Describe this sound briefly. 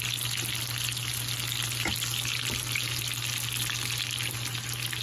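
Chicken meatballs frying in oil in a cast-iron skillet.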